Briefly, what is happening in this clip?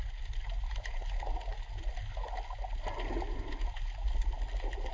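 Sea water sloshing and gurgling.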